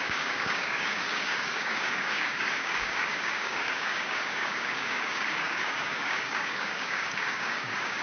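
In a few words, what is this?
applause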